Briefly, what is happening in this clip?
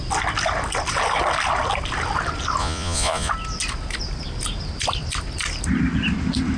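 Shallow water sloshing and trickling as a person wades and pulls up plants by hand, over a steady high insect trill.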